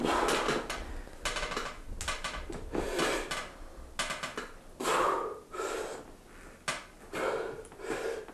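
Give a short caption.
A man breathing hard.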